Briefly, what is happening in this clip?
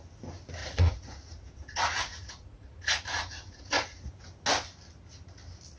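Scattered short rustles and clicks of large florist's leaves being handled and folded, about five of them.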